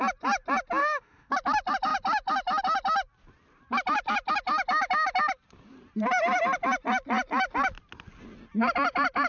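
Goose call blown by hand: runs of rapid, evenly paced clucks, about six notes a second, repeated in about five bursts of one and a half to two seconds with short pauses between.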